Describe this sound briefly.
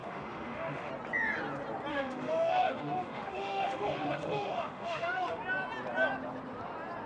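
Overlapping voices of players on a touch football field calling out and chattering to one another, with a few louder shouts.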